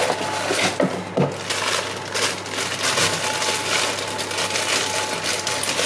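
Packaging of a fishing reel being opened by hand: plastic crinkling and rustling, with scattered clicks and taps and one sharper knock a little under one and a half seconds in.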